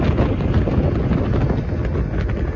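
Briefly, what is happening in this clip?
Small speedboat under way: its engine runs steadily under heavy wind noise on the microphone.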